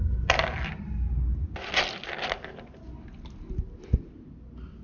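Bornean orangutan handling and eating food: two bursts of crunching and rustling, about half a second and two seconds in, then a few small clicks.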